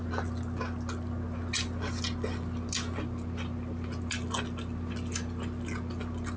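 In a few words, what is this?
chewing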